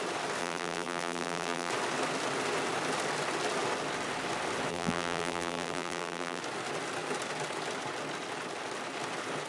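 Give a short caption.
Heavy rain falling on a car's roof and windows, heard from inside the car as a steady hiss.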